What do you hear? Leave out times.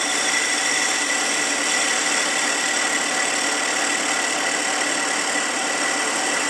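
Metal lathe running steadily with its chuck spinning, a constant mechanical hum and whine from the headstock.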